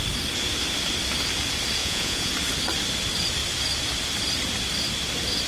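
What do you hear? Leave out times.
Insects trilling steadily on one high pitch over a low background rumble.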